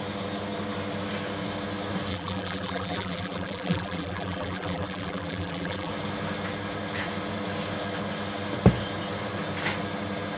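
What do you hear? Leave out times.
Small clicks and taps of plastic parts being handled as a spacer roller (collar) is fitted on the shaft end of a Konica Minolta Bizhub copier unit, over a steady background hum.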